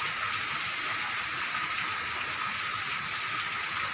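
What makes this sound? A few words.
rain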